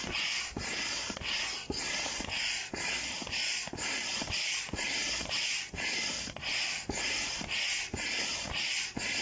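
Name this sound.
air pump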